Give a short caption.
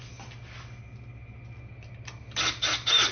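Bursts of clattering and scraping as aluminum angle support rails and a plastic drag chain are handled and seated in their brackets. The bursts come in three clusters.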